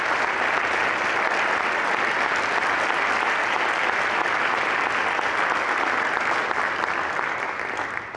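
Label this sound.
applause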